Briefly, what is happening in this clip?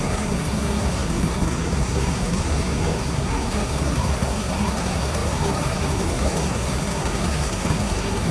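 Steady low rumble of heavy truck engines and road traffic.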